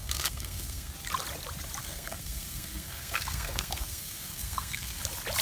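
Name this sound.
wading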